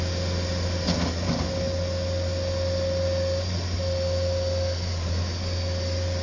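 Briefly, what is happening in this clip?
Bobcat T650 tracked skid steer's 2.4-litre four-cylinder turbo diesel running steadily as the loader works, with a higher whine coming and going over the engine hum.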